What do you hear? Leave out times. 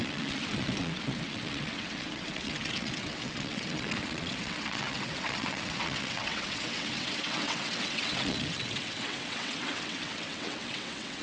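Wind buffeting the camera microphone while walking along a city street: a steady rumbling, crackling noise with no voices.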